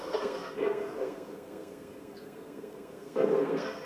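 Skateboard wheels rolling on concrete, from the skate clip's own soundtrack playing back in After Effects' looping RAM preview. It is a steady rumble that fades after about a second and starts again abruptly near the end as the preview loop restarts.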